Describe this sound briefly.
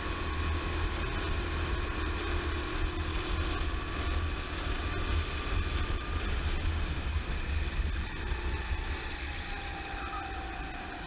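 Go-kart engine heard from the driver's seat.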